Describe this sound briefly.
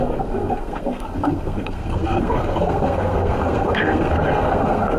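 Underwater sound of a scuba dive under lake ice: a steady rushing, gurgling water noise.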